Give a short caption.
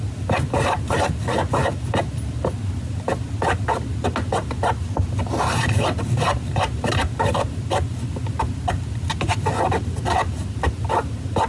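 A utensil stirring a foamy shaving-cream slime mixture in a plastic tub, rubbing and scraping against the tub in quick repeated strokes, with a few short pauses.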